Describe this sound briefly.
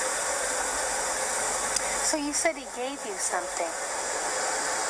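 A steady, loud rushing hiss like air blowing.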